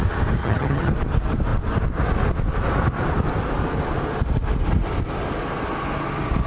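Wind buffeting the microphone: a steady low rumble broken by frequent short pops.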